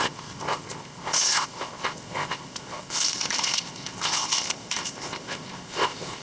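Raw Brussels sprouts being bitten and chewed by two people: crisp, irregular crunches, the loudest about a second in and again a little past the middle.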